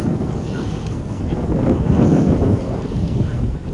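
Wind buffeting the microphone: a loud, rumbling low noise that swells about two seconds in.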